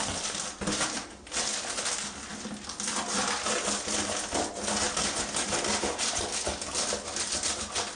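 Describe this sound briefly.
Packaging being unwrapped by hand.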